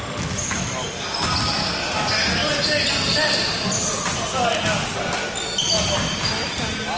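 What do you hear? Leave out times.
Live indoor basketball game sound in a large, echoing gym: a basketball bouncing on the hardwood court, sneakers squeaking in short high chirps, and players calling out to one another.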